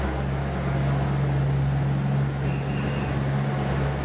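KiHa 75 diesel railcar's engines running with a steady low drone as the train pulls out along the platform, over a rumble of the moving cars. There is a faint brief high tone about three seconds in.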